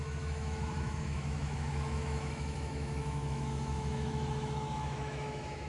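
CrossCountry Class 170 Turbostar diesel multiple unit passing close by, its underfloor diesel engines running with a steady low drone and a faint whine. The sound eases off near the end as the train draws away.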